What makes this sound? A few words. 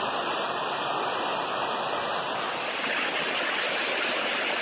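hailstorm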